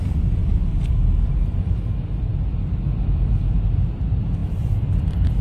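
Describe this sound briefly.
Car interior noise while driving: a steady low rumble of engine and tyres heard from inside the cabin.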